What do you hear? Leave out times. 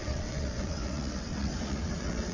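Steady low hum and fan noise of running electrical machinery: the generator set under full load and the window air conditioner it powers.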